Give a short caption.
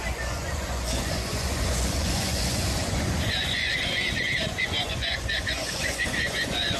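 Surf breaking and wind on the microphone.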